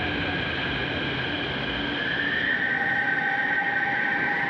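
São Paulo Metro Line 5 Frota P train moving slowly along the station platform, a steady rumble under several high, held whining tones from its running gear, which stop near the end as the train comes to rest.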